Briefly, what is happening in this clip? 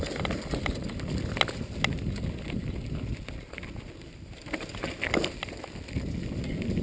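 Norco Storm hardtail mountain bike riding down a rough dirt singletrack: Continental Mountain King tyres rolling over dirt and dry grass, with frequent rattling clicks from the bike and wind rumbling on the microphone.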